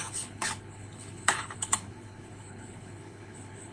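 Metal spoon clinking against the side of a stainless steel pot while stirring a thick tomato sauce: about six sharp taps in the first two seconds, then the tapping stops.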